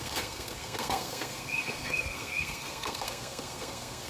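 A small bird calling a quick run of four short chirps about two seconds in. Two sharp clicks come about a second in and again about three seconds in.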